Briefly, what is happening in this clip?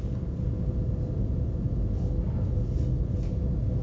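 Steady low rumble and hum of room tone, with a constant faint tone and a few faint ticks; no distinct event.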